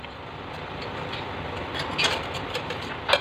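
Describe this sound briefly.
Angle grinder with a cut-off disc cutting through a metal pipe for a P-trap extension, in two spells.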